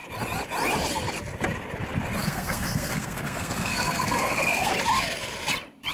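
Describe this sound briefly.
Radio-controlled monster truck's motor whining, rising and falling in pitch as it is throttled up and down, and cutting out briefly a few times.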